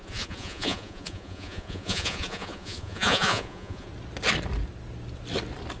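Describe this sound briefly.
A brush scraping and dabbing thick roofing cement onto roof underlayment in irregular strokes, a few of them louder, over a faint steady low hum.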